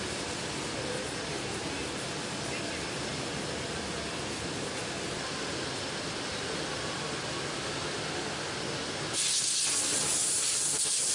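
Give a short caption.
Steady workshop hum, broken by two spells of loud hissing from a compressed-air hand tool on a blue air hose.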